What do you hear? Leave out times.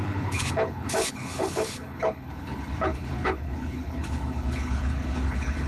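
CSX GP38-2 diesel locomotive's air horn sounding the grade-crossing signal (long, long, short, long) over the steady low rumble of its EMD two-stroke engine.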